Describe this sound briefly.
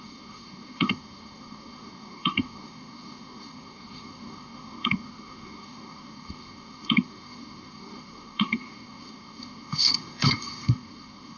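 Mouse clicks from a MacBook's Force Touch trackpad.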